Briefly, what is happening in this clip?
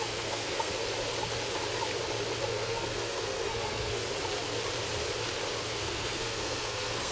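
Pavement fountain's many water jets spraying up from the paving and splashing back down, a steady rushing hiss.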